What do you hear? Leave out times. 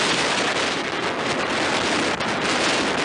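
Strong wind buffeting the microphone over a vehicle engine running underneath.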